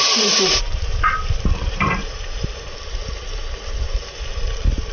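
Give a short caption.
Chopped tomatoes sizzling in hot oil and onions in an aluminium pot, with a ladle knocking and scraping as they are stirred.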